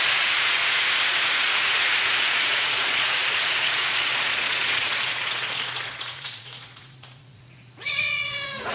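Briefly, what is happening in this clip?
Studio audience applause that dies away.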